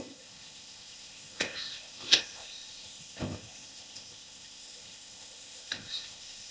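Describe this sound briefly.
Spring rolls deep-frying in hot ghee in a small kadhai: a faint, steady sizzle as they fry toward golden brown on both sides over medium heat. A metal slotted skimmer clicks against the pan several times as the rolls are turned.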